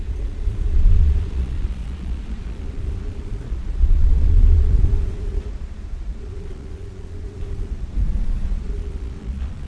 Quiet atmosphere of an old House, avenue Galliéni, Saint-Girons, France - Quiet atmosphere in a bathroom in an old house
Atmosphere in a bathroom of an old house, in 6 avenue Galliéni, St Girons, France. Clocks, neon, cars and doors...